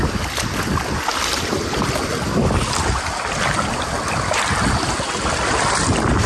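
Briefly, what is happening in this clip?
Wind buffeting a phone's microphone outdoors.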